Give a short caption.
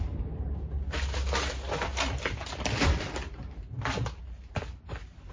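Plastic packaging being handled: crinkling and rustling with irregular sharp crackles.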